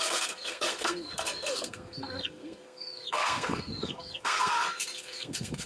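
Birds calling: many short high chirps that fall in pitch, with a few loud rustling bursts, the loudest about three and four seconds in.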